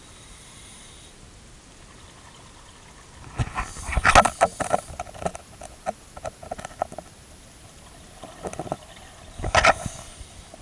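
Scuba diver's exhaled breath bubbling out of the regulator in two bursts, about three seconds in and again near the end, with scattered bubbly clicks and gurgles between them.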